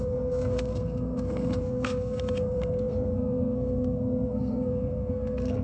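A steady machine hum, a low rumble with a constant droning tone, under light irregular clicking footsteps of plastic clogs on a rough concrete breakwater.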